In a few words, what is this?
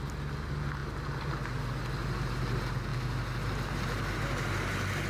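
car engine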